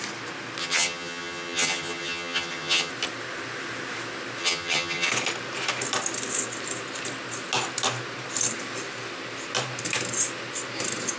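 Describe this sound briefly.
Plastic fidget spinner knocked and clattering on a wooden desk as a kitten bats at it: irregular sharp clicks and taps.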